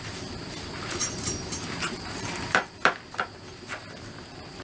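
Knife blade scraping the charred, blackened skin and burnt feather stubs off a singed rooster on a woven bamboo tray: a run of rasping strokes, several sharper ones in the second half, cutting off suddenly near the end.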